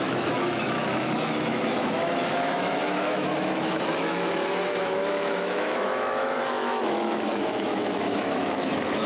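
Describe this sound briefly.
Engines of several demo cars racing around an oval track, loud and continuous, their pitches rising and falling as the cars accelerate and ease off.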